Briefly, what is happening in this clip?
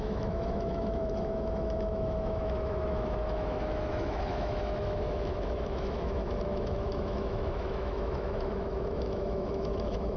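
Steady motor whine that drifts slowly in pitch, over low rumble and wind noise, from a small vehicle in motion.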